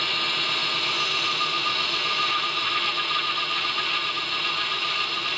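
A 2x72 belt grinder runs a medium-coarse surface conditioning (Scotch-Brite) belt with a steel knife blade pressed against it: a steady grinding rush with a faint whine, and a brighter hiss joins about half a second in as the blade meets the belt.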